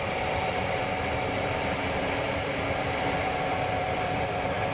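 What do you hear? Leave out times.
Gleaner S96 combine harvesting soybeans, its engine and threshing machinery running steadily under load: a constant rushing noise with several steady whines over it.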